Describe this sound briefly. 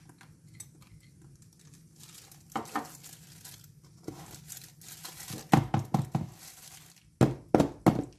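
Handling a metal tube cake pan of batter while raisins are scattered over it: light clicks and rustles.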